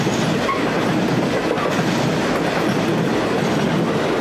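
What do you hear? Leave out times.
Loaded grain hopper wagons of a long freight train rolling past: the steady, unbroken noise of steel wheels running on the rails.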